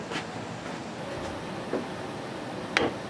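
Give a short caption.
Hammer blows: a few scattered light knocks.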